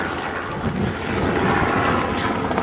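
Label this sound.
aircraft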